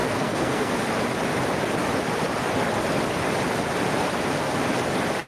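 Heavy rain pouring down in a steady hiss, with a brief dropout in the sound near the end.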